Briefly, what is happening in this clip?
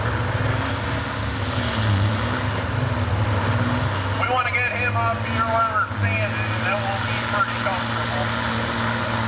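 Diesel semi truck pulling a weight-transfer sled at full throttle.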